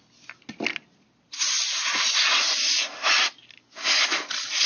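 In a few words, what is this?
compressed air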